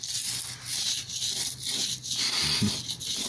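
Paint roller being rolled back and forth over a boat's hull, one noisy stroke about twice a second.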